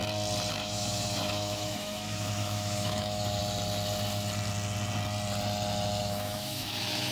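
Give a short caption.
Backpack brush cutter's small petrol engine running steadily at cutting speed as the grass is trimmed.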